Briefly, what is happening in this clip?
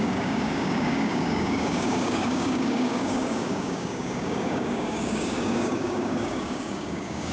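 Semi truck's diesel engine idling steadily.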